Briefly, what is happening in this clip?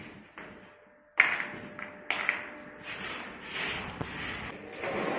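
Several sharp knocks and taps from handling flat-pack cabinet parts: loose screws and wooden dowels, and long white panels knocking on a cardboard-covered floor.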